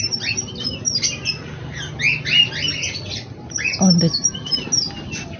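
A flock of caged pet birds chirping: many quick, high chirps overlapping with no break.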